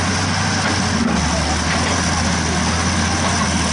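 Steady low drone of heavy diesel machinery running, the wheel excavator and tractor at work, with a few short sharp knocks about one and two seconds in.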